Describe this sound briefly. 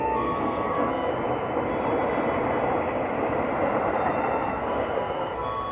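KRL Commuterline electric train running past close by: a steady rumble and rush from the cars and wheels, with a faint electric whine that steps up and down in pitch a few times.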